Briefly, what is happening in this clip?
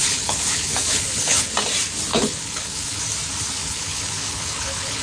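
Vegetables stir-frying in a wok over a gas wok burner: a steady burner roar under continuous sizzling.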